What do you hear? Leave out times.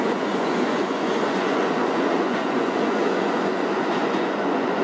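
New York City Subway R46 train standing at the platform with a steady electric hum.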